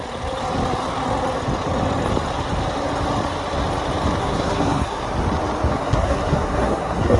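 A vehicle driving on a tarmac road: a steady rush of road and wind noise that holds even throughout.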